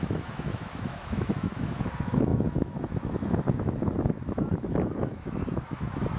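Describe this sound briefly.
Wind buffeting the camera microphone in gusts, a heavy low rumble, with scattered distant voices.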